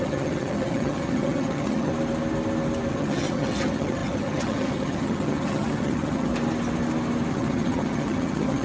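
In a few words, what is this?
packaging machine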